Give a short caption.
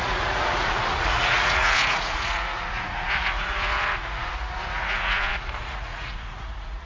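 Volkswagen Ameo Cup race cars running at racing speed past the trackside microphone. Their engine notes swell, sweep up and down in pitch, and fade as the pack goes by.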